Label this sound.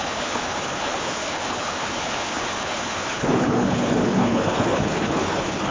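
waterfall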